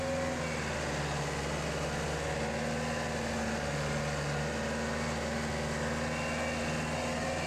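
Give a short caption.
Compact tractor's diesel engine running steadily, heard close up from the driver's seat as the tractor drives along.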